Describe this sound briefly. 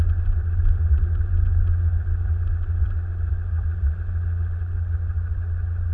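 Car being driven, heard from inside the cabin: a steady low engine and road rumble.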